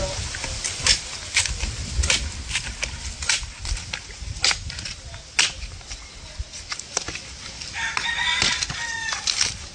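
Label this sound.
coconut chopping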